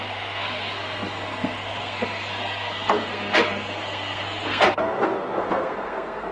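Steam locomotive moving a rake of coaches: a steady noisy rumble with three sharp metallic clanks in the second half, over a constant low hum that stops about four and a half seconds in.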